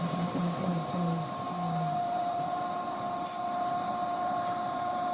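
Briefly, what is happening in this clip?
Tobu 8000 series railcar's D3-FR air compressor running under the car with a steady whine.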